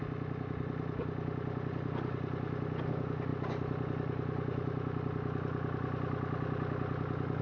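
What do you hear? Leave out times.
A small narrow-gauge railway locomotive's engine running steadily.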